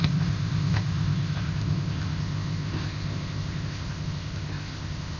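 Engine running steadily in a low, even drone, with a few sharp metallic clicks of a wrench and locking pliers on a brake-line fitting.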